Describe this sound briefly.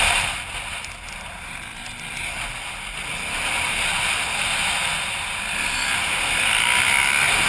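KTM 990 Adventure's V-twin engine running under way, mixed with heavy wind buffeting the microphone.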